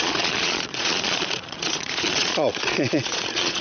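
A crinkly plastic gear bag being rummaged through by hand, rustling and crinkling without a break, with a short vocal "oh" a little past halfway.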